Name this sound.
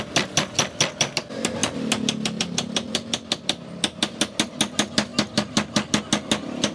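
mallet and chisel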